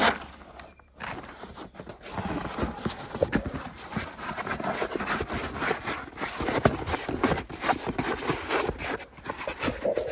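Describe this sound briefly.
Rustling and scraping of camping sleeping mats and a packed air mattress being handled and spread out.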